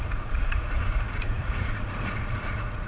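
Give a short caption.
Wind buffeting the microphone of a bike-mounted or helmet camera, mixed with the rumble and rattle of a downhill mountain bike's tyres and frame over a dirt trail at speed.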